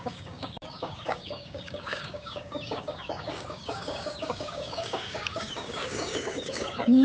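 Chickens clucking, a steady run of short calls, with one loud drawn-out call of under a second near the end.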